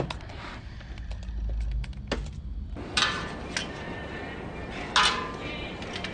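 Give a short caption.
Metal tools clinking against a car engine while someone works under the bonnet: a series of sharp, ringing metallic clinks over a steady background hiss.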